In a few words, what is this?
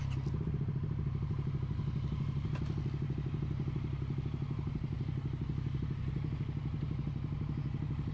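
motorcycle engine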